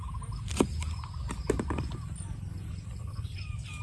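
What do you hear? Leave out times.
Kitchen knife chopping green chilies on a thick wooden chopping board.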